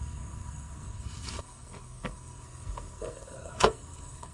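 A combine's access cover being handled by hand: a few light clicks, a short squeak, then one sharp knock near the end as the cover is worked open.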